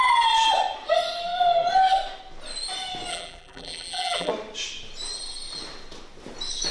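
German Shepherd whining: a run of high-pitched, drawn-out whines that slide up and down in pitch, with short breaks between them, and a few light clicks near the end.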